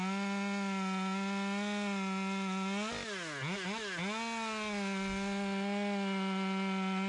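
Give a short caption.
Husqvarna T540 XP Mark III two-stroke top-handle chainsaw held at high revs, cutting back-to-back rounds off a log of dry, old ash. The engine note stays high and steady, with four brief dips in pitch as one cut ends and the next begins.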